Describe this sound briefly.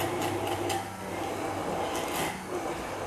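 Hand-held immersion blender running in a tall plastic beaker, puréeing cooked corn into a cream.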